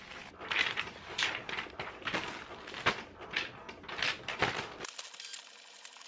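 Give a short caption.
Packing materials being handled: a marker squeaking and scratching on a plastic poly mailer, and later sheets of paper rustling and crinkling as labels are sorted.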